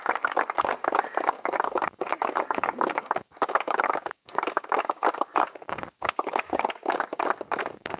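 A group of people applauding, dense steady hand-clapping that cuts off suddenly near the end.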